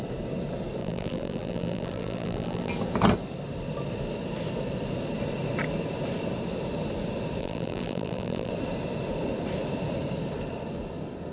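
Metal lid set onto a camping cook pot with a short clank and a brief ring, over a steady rushing noise. A louder knock comes about three seconds in.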